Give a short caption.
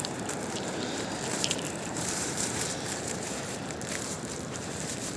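Steady rumble of wind on the microphone and surf on a beach.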